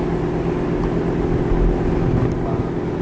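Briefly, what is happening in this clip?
A steady low mechanical hum with several fixed tones.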